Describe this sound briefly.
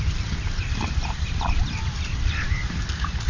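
Goat herd grazing on dry stubble, faint, with scattered short high chirps and a few sharp clicks over a steady low wind rumble on the microphone.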